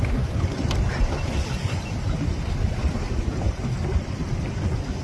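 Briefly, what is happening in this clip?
Wind on the microphone and the wash of choppy sea around a small boat on the open ocean, a steady low rumble.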